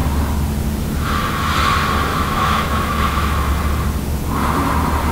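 A person taking a slow, deep breath, drawn out as a soft hiss for about three seconds from just over half a second in, as a deliberate breath into the ribs.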